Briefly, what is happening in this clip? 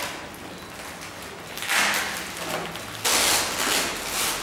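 Printed paper strips being torn and peeled off a wrapped skull, in about six separate ripping, rustling bursts.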